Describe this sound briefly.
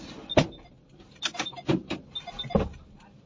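Heavy cast-iron truck brake drums being handled and set down one by one while the load is taken off the cargo bed, heard from inside the cab.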